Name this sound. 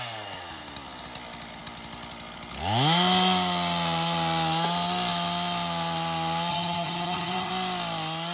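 chainsaw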